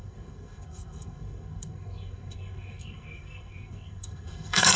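Small metal clicks and taps from a Shimano Deore DX rear derailleur's jockey-wheel cage being worked by gloved hands with a small tool, then a short, loud metallic clatter near the end.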